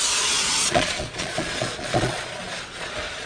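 Aerosol cooking spray hissing for about a second as it coats a fluted bundt pan. Then a paper towel rubs the grease around inside the pan, more quietly, with a few light knocks.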